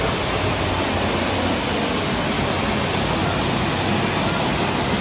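A tall waterfall pouring off a cliff, heard as a steady, even rush.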